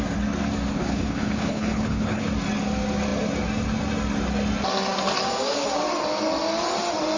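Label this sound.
race car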